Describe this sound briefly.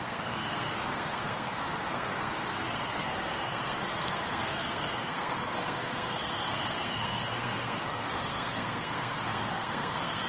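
Evening backyard ambience of insects.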